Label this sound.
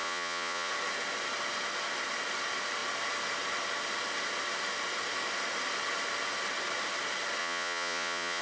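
blower fan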